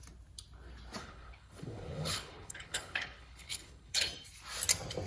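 Light clicks and scrapes of brake pads and caliper hardware being handled and fitted by hand, with a few sharp clicks, the loudest about two and a half and four and a half seconds in.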